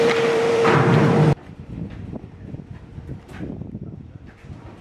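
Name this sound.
trolley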